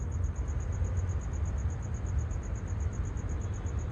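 A cricket chirping steadily, a high-pitched even pulse of about eight chirps a second, over a low rumble.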